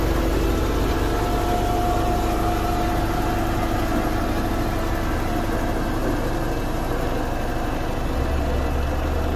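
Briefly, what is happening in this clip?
Diesel engine of a single-drum road roller running steadily as its steel drum rolls over a freshly spread gravel road base, with a strong low hum.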